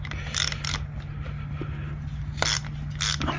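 Ratchet wrench with a half-inch socket backing out the timing-tab bolt on a Ford flathead V8: a few scattered short clicks and scrapes. A faint low hum runs underneath.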